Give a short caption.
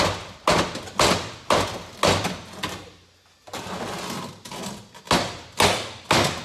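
Plastic mallet striking the sprocket end of the main shaft on a Kawasaki G7 100 two-stroke engine, tapping the crankcase halves apart.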